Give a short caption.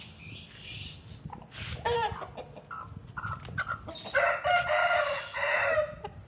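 Bangkok game chickens clucking and calling. A run of quick, even clucks comes first.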